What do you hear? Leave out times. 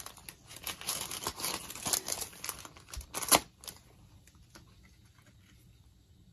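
Football trading cards being handled and shuffled by hand.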